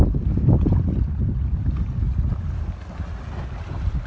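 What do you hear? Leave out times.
Wind buffeting a phone's microphone, an uneven low rumble.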